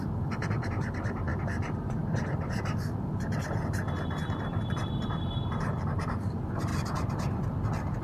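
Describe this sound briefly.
Green pen scratching on paper as a line of handwriting is written, in many short faint strokes over a low steady room hum.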